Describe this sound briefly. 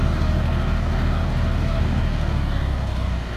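John Deere utility tractor's diesel engine running under load while pulling a disc harrow.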